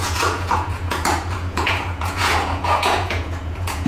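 Hands opening a small cosmetic bottle and its packaging: irregular rustling and light clicks of plastic being handled.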